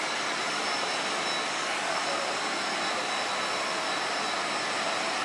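The UV curing units of a roller-coating line running: a steady, loud rush of cooling-fan air, with a faint high steady whine above it.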